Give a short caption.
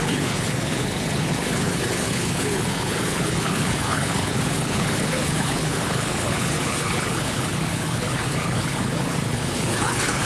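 Steady roadside din: a continuous low traffic rumble with faint voices mixed in.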